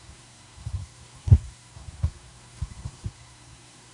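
About six short, low thuds at uneven spacing, the loudest about one and a half seconds in, over a faint steady electrical hum.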